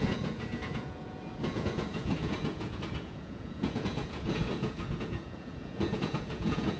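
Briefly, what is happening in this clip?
Amtrak passenger train cars rolling past close by.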